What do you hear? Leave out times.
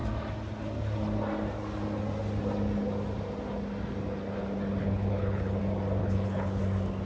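A distant engine droning steadily, its low hum holding one pitch throughout.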